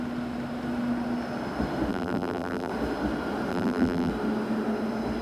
Soundscapes > Urban
voice 30-11-2025 1 tram
Rattikka, Tram, TramInTampere